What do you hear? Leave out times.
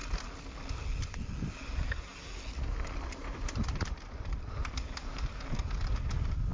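Mountain bike riding fast down a dirt trail: wind buffeting the microphone over the hum of knobby tyres on dirt, with frequent knocks and rattles from the bike over bumps and jumps.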